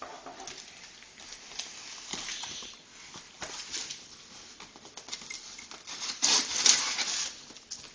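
A cardboard shipping box being opened by hand: faint scattered scrapes, rustles and small clicks of cardboard, with a louder scraping stretch about six seconds in.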